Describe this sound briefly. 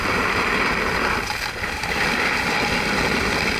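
Edges sliding and scraping over packed snow on a downhill run.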